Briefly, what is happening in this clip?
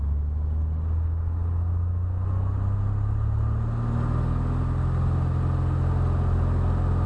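Single-engine propeller plane's engine, heard from inside the cabin, going to full power for takeoff.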